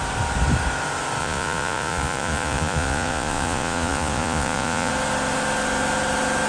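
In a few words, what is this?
car wash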